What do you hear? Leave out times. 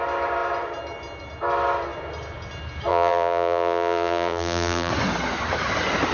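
A grade-crossing bell rings rapidly as an Amtrak Shuttle train approaches.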